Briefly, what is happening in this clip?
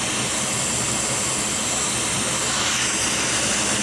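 Quick 861DW hot air rework station blowing a steady hiss of hot air while it desolders a small chip from a MacBook logic board.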